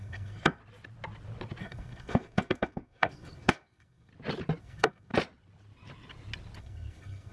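Irregular sharp knocks and clicks of wooden planks being handled: a thin metal rod tapping and scraping in holes in a board, then planks lifted and knocked against a wooden worktable, over a low steady rumble.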